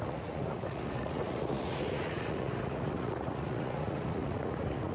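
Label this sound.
motorbike traffic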